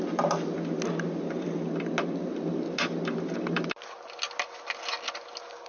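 Small sharp clicks and ticks of hands working on a wiring harness, cutting back its tape, over a steady low hum that drops out abruptly about three and a half seconds in.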